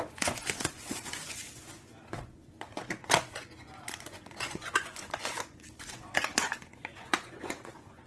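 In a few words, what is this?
card pack wrapper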